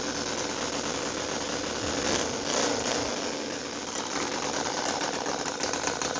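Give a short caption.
CISON FG-VT9 9cc four-stroke V-twin model petrol engine running steadily.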